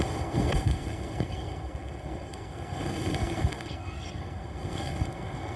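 A golf club striking the ball on a pitch shot: one crisp click about half a second in, over steady outdoor background noise.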